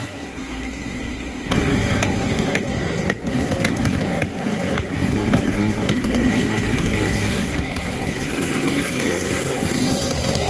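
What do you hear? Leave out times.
Stihl two-stroke chainsaw cutting into a maple burl trunk. The engine pitch rises and drops as it revs and slows under load in the wood.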